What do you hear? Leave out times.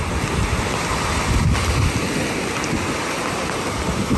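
Wind gusting on the microphone with low rumbles, over the steady wash of small waves breaking on a sandy beach.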